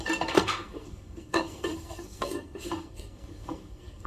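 Lid being fitted and twisted onto a black metal canister: a run of irregular clicks and clacks, the loudest in the first second, with smaller ones spread through the rest.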